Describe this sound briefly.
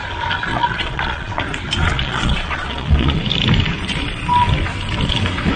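Mountain bike riding down a dirt singletrack: steady tyre rumble over the dirt, with scattered knocks and rattles from the bike over bumps.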